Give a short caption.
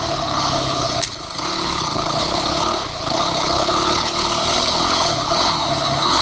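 Off-road motorcycle engine running hard under changing throttle, its pitch rising and falling.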